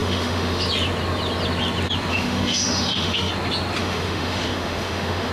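Small birds chirping: scattered short, high, falling chirps, a little louder about two and a half seconds in, over a steady low hum.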